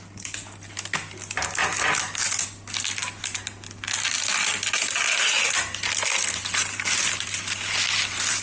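Baking parchment crinkling and rustling as it is handled and peeled off a freshly baked rye loaf being lifted out of a metal loaf tin, with light knocks and clicks among the crackle; it is busiest about halfway through.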